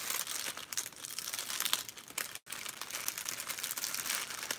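Crinkling and rustling of a small clear plastic jewelry bag being handled, irregular crackles throughout, with the sound cutting out for an instant about halfway.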